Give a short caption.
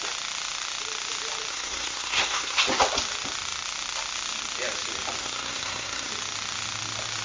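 Martial arts practice on foam mats: a few short thumps and slaps from bodies and uniforms.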